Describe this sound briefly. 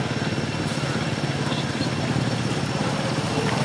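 Steady low hum of a motor vehicle engine running.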